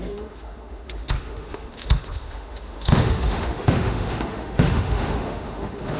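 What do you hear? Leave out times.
Aerial firework shells bursting.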